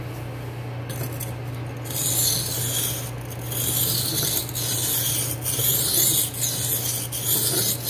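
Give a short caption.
D2 steel knife blade, held at a fixed angle in a DMT aligner guide, being stroked back and forth across a King K80 sharpening stone.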